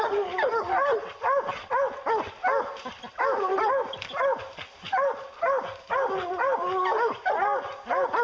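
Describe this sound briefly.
A pack of English hounds baying together, loud and without a break, their barks overlapping. The dogs are barking treed at the foot of a tree, the sign that they have the bear up it.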